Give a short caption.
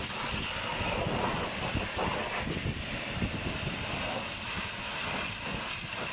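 High-pressure washer jet spraying steadily, a constant hiss as the water blasts mud off a truck's metal landing-gear leg and fuel tank.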